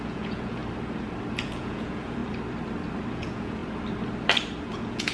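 Snow crab legs being cracked and picked apart by hand: scattered sharp shell clicks and wet squishes, a louder crack near four and a half seconds in and a quick cluster of clicks just before the end, over a steady low hum.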